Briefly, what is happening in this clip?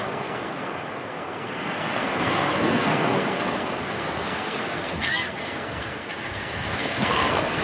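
A nesting colony of waterbirds calling.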